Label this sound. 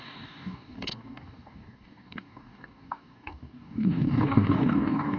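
scuba bubbles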